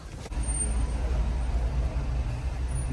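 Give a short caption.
Steady road and engine rumble heard inside the cabin of a moving Honda car.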